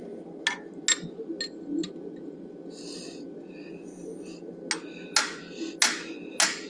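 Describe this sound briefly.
Hammer striking a bob punch driven into hot steel to open eye sockets: about a dozen sharp metallic blows, irregularly spaced, some in quick runs of two or three, over a steady low hum.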